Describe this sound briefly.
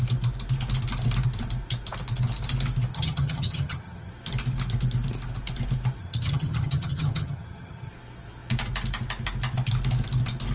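Typing on a computer keyboard: quick, irregular runs of keystrokes with a couple of short pauses, over a steady low hum.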